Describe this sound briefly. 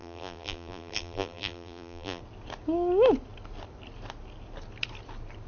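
Close-up mouth sounds of someone chewing food, with many small wet crunching clicks.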